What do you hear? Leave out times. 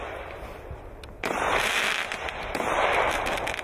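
Le Tigre 'Ciel Etoile' consumer firework going off.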